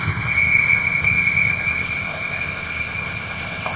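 Compact tractor idling: a steady low engine rumble with a thin high whine on top that creeps slightly upward in pitch.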